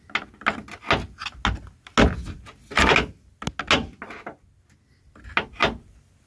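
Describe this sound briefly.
A metal tool prying and scraping at the plastic air filter of a Stihl MS 250 chainsaw, giving a string of irregular clicks and knocks.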